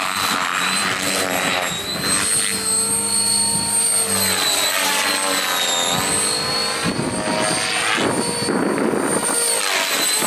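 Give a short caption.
Radio-controlled JR Super Voyager 500 model helicopter flying. Its rotor and motor sound sweeps up and down in pitch again and again as it manoeuvres and passes, over a steady high whine.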